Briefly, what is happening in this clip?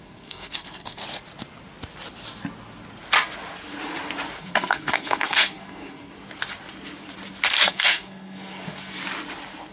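Tokyo Marui Hi-Capa 5.1 Gold Match gas blowback airsoft pistol dry-firing with no BBs, its slide cycling with a sharp crack at each trigger pull because the dry-firing insert in the magazine lets it blow back empty. Lighter metal clicks of handling come first.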